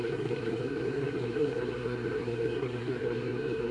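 Steady background hum with no other sound.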